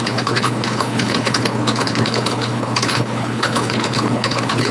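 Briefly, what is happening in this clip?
Typing on a computer keyboard: quick runs of key clicks with short pauses between words and phrases, over a steady low hum.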